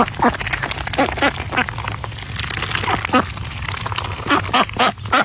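Domestic ducks quacking repeatedly, with a quick run of about six loud quacks near the end.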